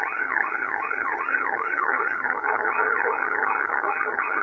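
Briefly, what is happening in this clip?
Police car siren on a rapid yelp.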